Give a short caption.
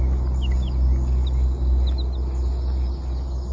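Black Sex Link chicks peeping on and off, short high cheeps scattered through, over a steady low rumble.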